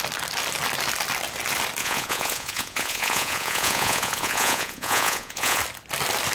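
Clear plastic packaging and a foil-wrapped bundle of diamond-painting drill bags being unwrapped by hand, crinkling continuously, with two short breaks about four and a half and five and a half seconds in.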